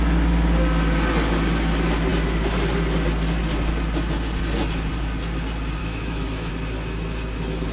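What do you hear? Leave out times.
Kubota B2601 compact tractor's three-cylinder diesel engine running steadily under load while clearing snow.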